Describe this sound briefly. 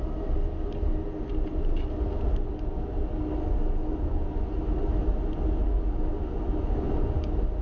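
Amtrak Southwest Chief passenger train running at speed, heard from inside the coach: a loud, steady rolling rumble of wheels on rail with a steady hum running through it.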